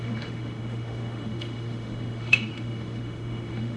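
Soft wet sounds of a spoon dribbling butter sauce over food, with one sharp click about two and a half seconds in, over a low steady hum.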